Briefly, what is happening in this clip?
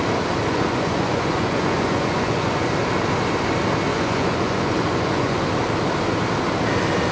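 Steady, even rumble of an idling engine, with a faint high hum held through it.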